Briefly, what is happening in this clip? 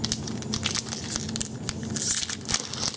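Foil wrapper of a hockey card pack crinkling and tearing as it is picked up and ripped open by hand.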